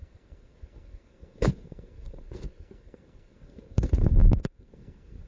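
Handling noise from putting on and lacing sneakers: a sharp knock about one and a half seconds in and a faint click a second later. Near the end comes half a second of loud rubbing and knocking, clothing and hands brushing against the body-worn camera.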